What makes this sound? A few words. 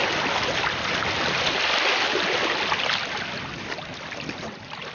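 sea waves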